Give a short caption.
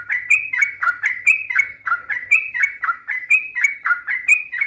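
Yellow-vented bulbul (trucukan) singing a long, fast run of bubbling, chattering notes.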